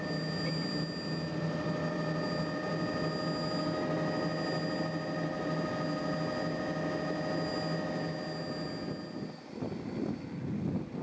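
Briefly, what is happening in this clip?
Bell JetRanger helicopter's turbine engine and rotors in flight, heard from inside the cabin: a steady whine of several tones over a low hum.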